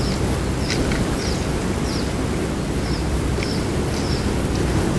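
A small bird chirping over and over in short, falling chirps about every half second, over a steady low rumble of background noise.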